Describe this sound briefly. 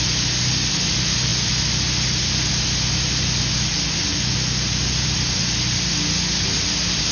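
Richpen 213 airbrush with a 0.3 mm nozzle spraying paint, a steady hiss of compressed air.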